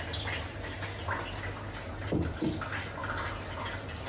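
Wet washing sounds of shampoo being worked by hand into a puppy's soaked coat in a grooming bath, with dripping water over a steady low hum. Two soft thumps close together about halfway through are the loudest sounds.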